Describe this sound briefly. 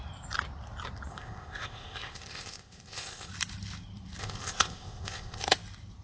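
Coyote biting and chewing crisp raw greens.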